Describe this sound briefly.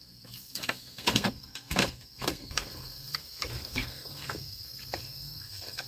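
Scattered creaks, knocks and rustles of someone getting up and moving about on a bamboo sleeping platform and handling blankets.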